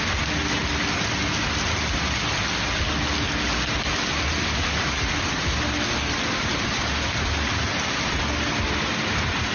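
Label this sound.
rain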